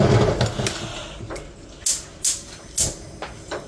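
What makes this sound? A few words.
plastic wrap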